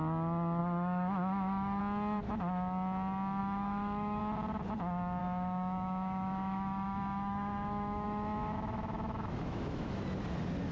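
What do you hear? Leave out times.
Formula Mazda race car's rotary engine accelerating hard, its pitch climbing steadily.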